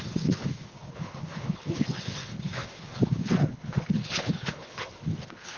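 A five-week-old Dogue de Bordeaux × Neapolitan mastiff puppy being handled and set down on a cloth-covered table. There are scattered short sounds from the puppy and light taps of paws and hands on the table.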